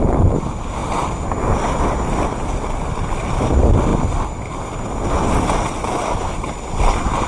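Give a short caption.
Wind rushing over the microphone of a camera carried down a ski slope, mixed with the hiss of sliding over snow.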